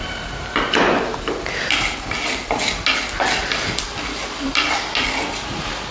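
Wooden slotted spatula scraping and stirring fennel seeds as they dry-roast in an unoiled clay pan. The strokes are sharp, uneven and repeated, starting just under a second in.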